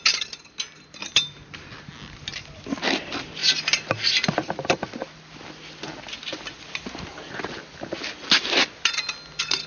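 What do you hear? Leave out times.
Metal bricklaying tools clinking, knocking and scraping against concrete blocks.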